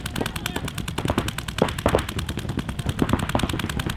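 Paintball markers firing in rapid, overlapping strings, a dense run of sharp pops, many shots a second.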